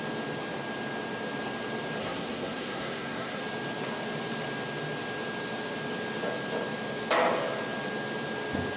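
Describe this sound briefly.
Steady machine hum with a constant high whine.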